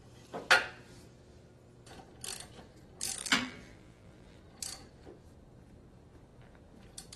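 A wrench working the steering-link mounting nuts: a few short metallic clicks and clinks spread over several seconds, with near silence between them.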